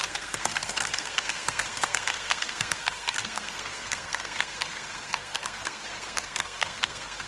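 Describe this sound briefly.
HO-scale model trains running on KATO Unitrack past the microphone: a rapid, steady clicking and rattling of small metal wheels over the rail joints.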